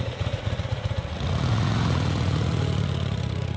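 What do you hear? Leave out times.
A 2014 Harley-Davidson police motorcycle's V-twin engine, with extra-loud Screaming Eagle exhaust, idles with a pulsing beat.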